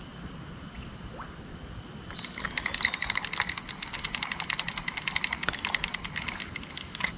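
Fishing reel being cranked to retrieve the line after a short cast, a rapid run of even clicks, about ten a second. It starts about two and a half seconds in and stops near the end.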